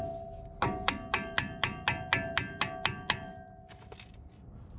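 Quick, even hammer taps on a metal wheel-hub dust cap on a Toyota pickup's front hub, driving it into place. There are about a dozen taps at roughly four a second, each with a short metallic ring, and they stop about three and a half seconds in.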